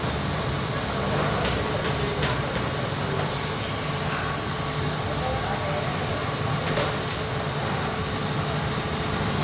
Soundscapes > Urban
Traffic Suburbs HoChiMinhCity Nov2014 NK
A recording from the suburbs of Ho Chi Minh City in Vietnam in November, 2014. Passing motorbikes and tuk-tuks can be heard, along with the sound of distant chatter and birdsong. Recorded on a Tascam DR-40. 16-bit PCM.
Motorbike, Birds, Engine, City, Asia, Suburbs, Tuk-Tuk, Ho-Chi-Minh, Vietnam, Traffic, Street, Ride